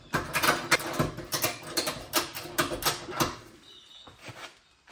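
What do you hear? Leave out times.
Rapid, irregular clicking and knocking from hand work on the rear axle and suspension under a hoisted car.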